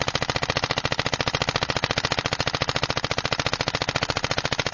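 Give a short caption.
Planet Eclipse Ego 08 paintball marker with a Virtue board firing in ramping mode.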